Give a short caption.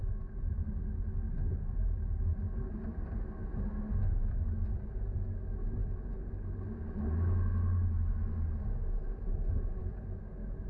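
A motor vehicle's engine running steadily, mostly low-pitched, its pitch shifting a little now and then.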